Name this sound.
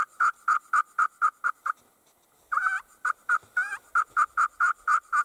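turkey call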